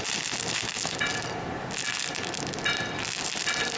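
Crinkly plush baby toy being shaken and squeezed by hand, giving an irregular crackling rustle, with a couple of brief high tones mixed in.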